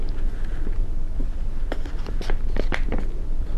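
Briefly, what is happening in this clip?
Close-miked handling and tasting of a pack of steamed, marinated artichokes: scattered short crackles and clicks from the packaging being opened and a piece being bitten and chewed.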